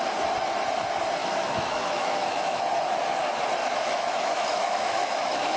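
JMW MAX MF5001A folding hair dryer running steadily, blowing air onto wet hair.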